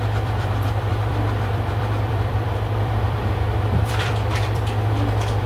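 Steady low hum of room noise, with a few faint short scratches about three and a half to four and a half seconds in.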